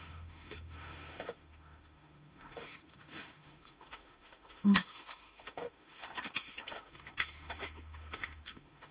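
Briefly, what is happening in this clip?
Close-up eating sounds: chewing and lip smacks.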